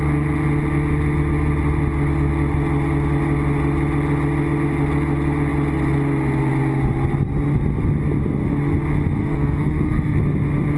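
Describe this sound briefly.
Quadcopter's electric motors and propellers buzzing in flight, heard from its onboard camera.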